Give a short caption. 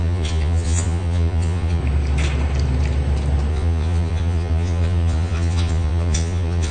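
A young macaque chewing and biting fruit slices: scattered small wet clicks and smacks, over a steady low hum.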